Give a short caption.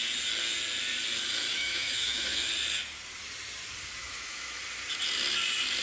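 Angle grinder cutting into the steel shell of an LG hermetic compressor, a steady harsh grinding.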